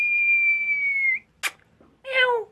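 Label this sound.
animal call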